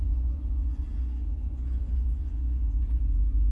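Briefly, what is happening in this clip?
1967 Chevrolet Camaro's engine, newly fitted with ACES Killshot throttle-body fuel injection, running at low revs as the car backs up. It is a steady low rumble heard from inside the cabin.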